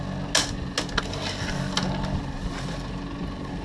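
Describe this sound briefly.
Outboard motor running steadily at low speed, with water noise around the hull and scattered knocks.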